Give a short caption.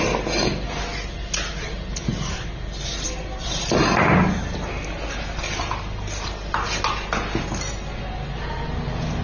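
A handful of sharp clinks and knocks from a steel bowl and the stone grinding slab and roller (sil-batta), with softer scraping of hands working wet chilli paste off the stone.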